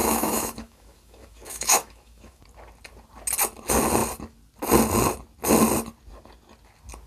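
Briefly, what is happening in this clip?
Close-miked eating sounds: steady chewing of seaweed-wrapped gimbap with many small wet clicks.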